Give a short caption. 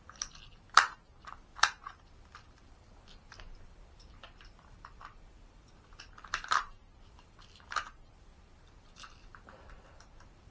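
A!CTION C96 Red9 cap-firing model pistol being handled and shot: light metallic clicks and clacks of loading and working the action.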